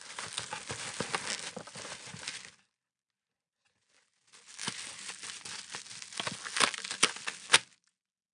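Packaging being torn and crumpled open by hand: two stretches of crinkling and tearing, the second ending in a few sharp snaps.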